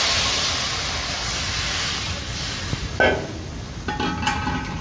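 Kadhi batter of besan and yogurt poured into hot oil with cumin seeds and dried red chillies in a wok, sizzling loudly and fading as the batter settles. A sharp knock about three seconds in, then a few light metallic clinks.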